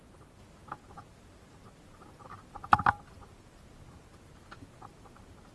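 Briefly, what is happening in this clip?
Footsteps on a narrow wooden plank boardwalk, the loose boards knocking and clattering underfoot in an irregular walking rhythm.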